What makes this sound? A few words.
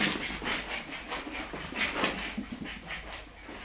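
dog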